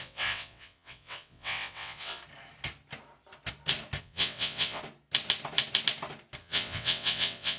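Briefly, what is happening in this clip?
Olympia SM2 manual portable typewriter being typed on: rapid clacking keystrokes in quick bursts separated by short pauses.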